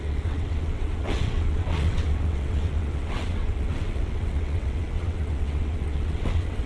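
A State Railway of Thailand passenger train moving slowly out of the station, heard from inside: a steady low rumble, broken by a few sharp clicks of the wheels over rail joints and points.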